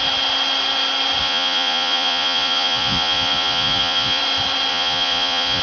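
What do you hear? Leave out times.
Electric heat gun running steadily, its fan blowing with a constant high whine. It is playing hot air over sanded polyethylene to melt out the sanding marks and bring back the colour.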